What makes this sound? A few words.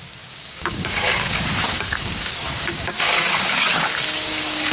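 ladle stirring pot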